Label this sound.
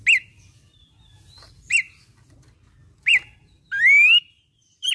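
babbler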